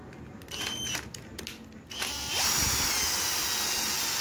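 Cordless drill-driver unscrewing a long through-bolt from a door lever handle set: a short spin about a second in, then a steady high-pitched run starting about two seconds in.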